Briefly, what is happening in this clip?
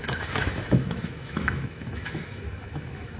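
Plastic clicks and knocks as a car's tail-lamp housing is handled and worked loose and its wiring connector pulled.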